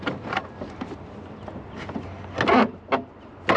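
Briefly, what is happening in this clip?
Irregular hard plastic knocks, clunks and scrapes as a cooling fan and its plastic shroud are worked loose and handled in a car's engine bay.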